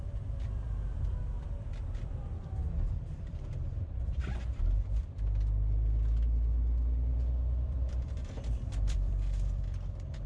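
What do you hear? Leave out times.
MAN TGX 470 truck's straight-six diesel engine and road rumble heard from inside the cab while driving, a deep steady drone whose pitch slowly rises and falls with speed, dipping briefly a few times. Occasional sharp clicks and knocks sound over it.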